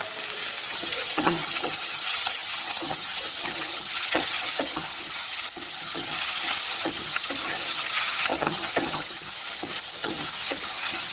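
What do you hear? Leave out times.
Chopped vegetables sizzling in hot oil in a nonstick kadai, stirred and tossed with a wooden spatula that scrapes and knocks against the pan.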